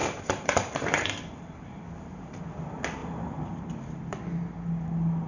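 Tarot cards being handled on a table: a quick run of sharp card clicks in the first second or so, then a few single clicks as a card is drawn from the deck and laid down.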